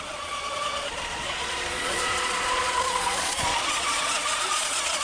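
Electric radio-controlled monohull racing boat speeding past, its motor whine sliding in pitch over the hiss of spray. It grows louder to a peak about halfway through, then fades.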